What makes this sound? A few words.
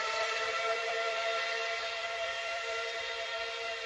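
steam whistle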